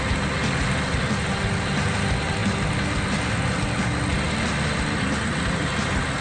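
Heavy diesel engine idling steadily at an even level.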